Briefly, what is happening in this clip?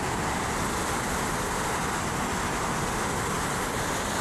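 Floodwater from an overflowing dam rushing and churning over a rocky ledge: a steady, even rush of water noise.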